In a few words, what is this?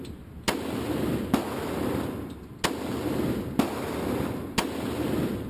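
handgun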